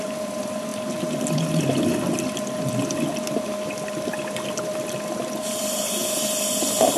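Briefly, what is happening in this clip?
Scuba regulator breathing heard underwater.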